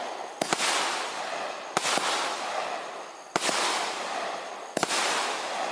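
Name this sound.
firework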